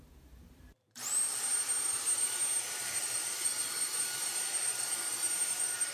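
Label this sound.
vacuum cleaner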